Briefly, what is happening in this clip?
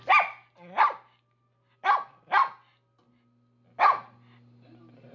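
Small chihuahua-type dog barking in short yaps: two.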